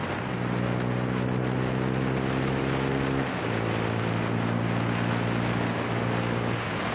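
TVS Raider 125's single-cylinder engine running through an aftermarket exhaust while being ridden. Its steady note steps to a new pitch about halfway through and again near the end, with wind rushing over it.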